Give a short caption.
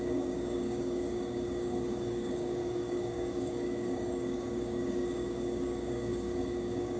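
An oven running while baking, giving a steady, even hum: one strong mid-pitched tone with a few fainter higher tones over a soft noise. Nothing in it changes.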